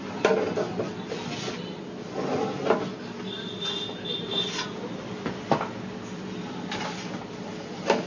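Metal baking trays knocking and scraping against the steel deck oven as they are pulled out with a rod, with a few sharp clanks and a short high squeal of metal on metal near the middle, over a steady background hum.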